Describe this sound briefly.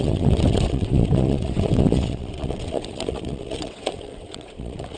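Mountain bike ridden fast over a rough dirt trail, heard from a camera on the rider: wind buffeting the microphone, with the bike rattling and knocking over the bumps.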